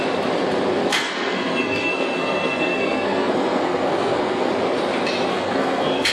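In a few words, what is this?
casting machinery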